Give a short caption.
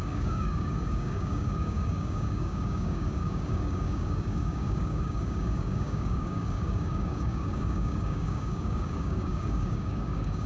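Airliner cabin noise during the landing roll, heard from a window seat over the wing.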